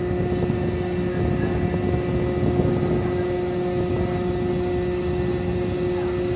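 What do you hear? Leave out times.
Loud, steady low rumble of a passenger ferry under way.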